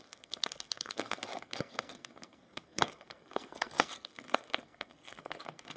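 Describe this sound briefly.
Plastic and card retail packaging handled and torn open by hand: irregular crinkling, tearing and clicking.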